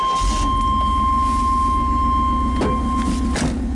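Truck engine firing up and settling into a low, steady idle. A steady high warning chime sounds over it and stops about three and a half seconds in, with a knock a little before and another as the chime stops.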